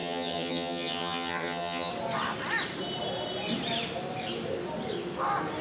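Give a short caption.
Birds chirping and calling in many short, quick sweeping notes, over a steady high-pitched insect drone.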